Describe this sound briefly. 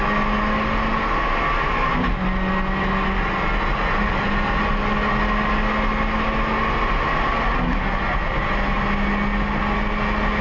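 Honda Brio race car's 1.2-litre L12B i-VTEC four-cylinder engine running steadily at speed, heard from inside the cabin.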